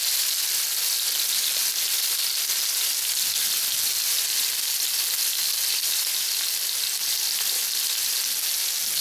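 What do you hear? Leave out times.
Tikka-marinated chicken leg pieces sizzling steadily in hot oil on a flat nonstick tawa.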